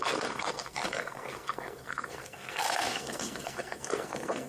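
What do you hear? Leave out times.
A Doberman chewing raw green vegetable pieces: steady, irregular wet crunching and clicks of teeth, with a couple of louder crunches.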